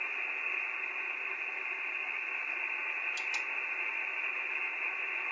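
Steady receiver static from an Icom IC-9700 transceiver tuned to a 435 MHz satellite downlink, heard between signals. The hiss has no treble, cut off by the single-sideband filter. Two quick faint clicks sound about three and a half seconds in.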